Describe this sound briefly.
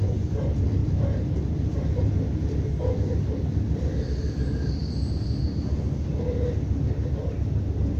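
ES2G Lastochka electric train heard from inside the carriage while running at speed between stations: a steady low rumble of the running gear on the track.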